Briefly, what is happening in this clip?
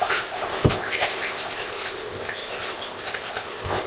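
Dogs eating raw food.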